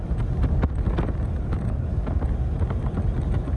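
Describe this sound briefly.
Freightliner Cascadia semi truck at highway speed, heard inside the cab: a steady rumble of road and wind noise with frequent rattles and knocks.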